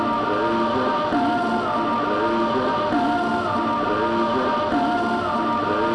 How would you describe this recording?
At the cologne ART fair. A record loop sound installation about a jewish singer. soundmap rw - art places, social ambiences and topographic field recordings